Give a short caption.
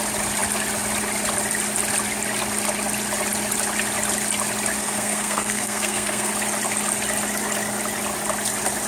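Steady rain on an asphalt-shingle roof, with water trickling off the shingle edge into a metal gutter and scattered sharp drip ticks.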